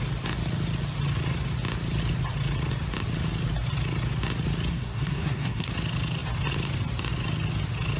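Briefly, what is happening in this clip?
A cat purring, faint and steady.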